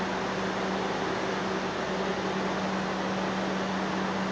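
Steady hum and hiss from a New York City subway train on a far track, with a low steady tone under the noise.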